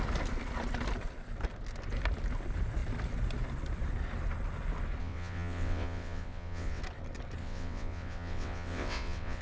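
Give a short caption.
Mountain bike ridden fast down a dry dirt trail: tyres rolling over dirt and roots, with frequent clicks and knocks of the chain and frame rattling, over a steady low wind rumble on the microphone.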